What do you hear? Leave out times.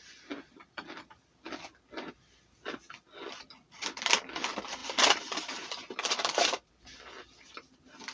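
Raw cornstarch being chewed and crunched, with soft clicks and crackles throughout.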